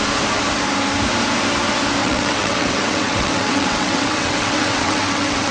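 Heavy logging machine's diesel engine running steadily: a constant drone with an even hiss over it.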